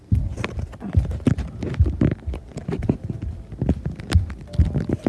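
Irregular footsteps and knocks from a handheld camera being carried across a tiled floor, a few thumps a second.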